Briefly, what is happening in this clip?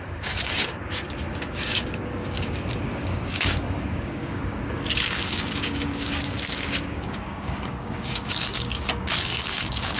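Aluminium foil crinkling and rustling in irregular bursts as it is peeled open and handled.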